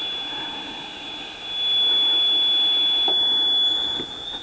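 TIG welding torch after the arc is switched off: a steady hiss of argon post-flow with a thin high whine, growing louder for about two seconds in the middle and then fading.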